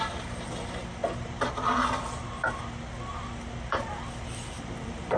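A few sharp clicks and knocks spread out, the loudest a double knock near the end, with a couple of short faint calls between them.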